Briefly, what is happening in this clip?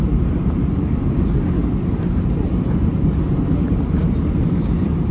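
Steady low cabin noise inside a Finnair Airbus A321-211, the airliner's CFM56 engines and airframe droning evenly with no change in pitch or level.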